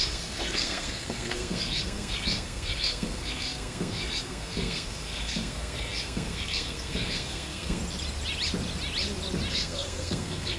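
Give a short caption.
A faint, continuous chorus of small animals calling.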